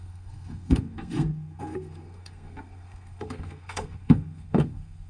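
Several sharp knocks and rubbing sounds from handling a 3D printer's enclosure, over a steady low hum.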